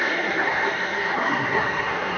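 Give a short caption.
MTR Ma On Shan Line electric train (SP1950 stock) running slowly along the platform and drawing away. A steady high whine and a lower motor whine slowly fall in pitch as the sound fades gradually.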